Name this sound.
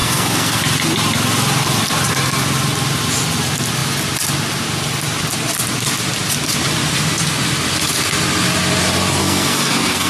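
engine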